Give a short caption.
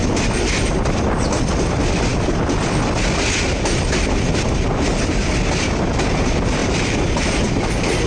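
Passenger train coach running at speed across a river bridge, heard from its open doorway. The wheels rumble steadily on the rails, with irregular clicks at the rail joints.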